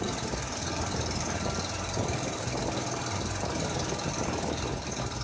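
Engine of a small passenger boat running steadily while under way, a loud, constant low drone.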